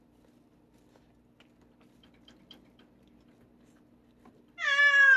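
A domestic cat gives one loud meow near the end, about a second long and falling slightly in pitch. Before it come faint small clicks while a cat nibbles a treat.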